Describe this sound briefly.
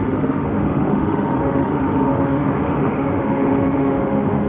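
Boat engine running steadily, a low, even hum with a steady pitch.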